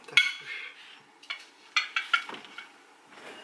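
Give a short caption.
Spatula scraping and clinking against a baking dish, prying loose food that has stuck to it, in a series of sharp knocks and scrapes.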